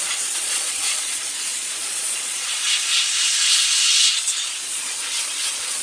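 Canned compressed air spraying in a long continuous hiss into a laptop's cooling fan and heatsink to blow out dust, growing louder for a moment about two and a half to three and a half seconds in.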